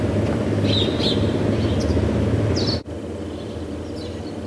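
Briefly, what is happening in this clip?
Small birds chirping in short, scattered calls over a steady low hum of village ambience.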